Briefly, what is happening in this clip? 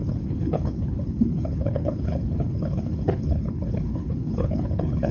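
Steady low rumble of jet airliner cabin noise in flight, from the engines and the air rushing past the fuselage, heard at a window seat. Faint scattered crackles ride on top.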